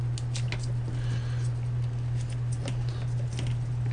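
Small plastic clicks and rattles of multimeter test leads being handled as clip-on probes are attached, over a steady low hum.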